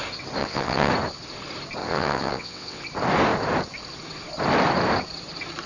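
A person breathing hard right at the microphone: about six rushing breaths, one a little over a second apart.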